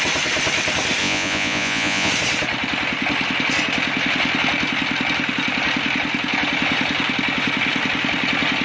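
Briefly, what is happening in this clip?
Engine-driven table circular saw running steadily at speed, cutting coconut-trunk wood into beams.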